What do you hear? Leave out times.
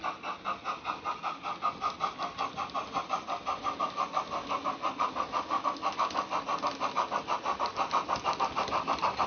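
Model steam locomotive sound from a LokSound 5 decoder and a megabass speaker in the tender of a Bachmann LMS Patriot, playing a three-cylinder LMS sound file.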